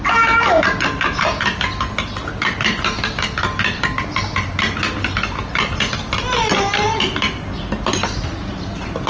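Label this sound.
spoon and bowl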